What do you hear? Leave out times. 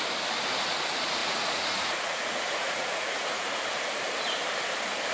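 Steady rushing of a fast river.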